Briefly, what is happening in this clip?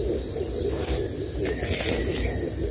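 Insects trilling steadily in the background, with scattered faint clicks and rustles as a wire cage trap holding a live rat is handled in the grass.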